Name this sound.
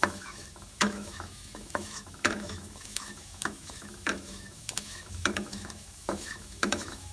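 wok stirring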